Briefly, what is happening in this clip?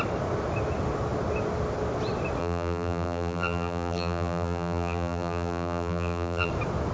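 Steady rush of river water with many short, high bird chirps scattered over it.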